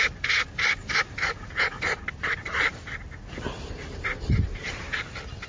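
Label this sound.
fox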